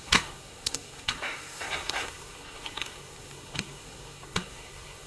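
Scattered sharp clicks of a computer mouse and keyboard, about eight spread irregularly, over a faint steady hum of room noise.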